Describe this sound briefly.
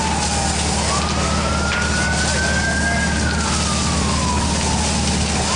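An emergency vehicle siren wailing, slowly falling and rising in pitch.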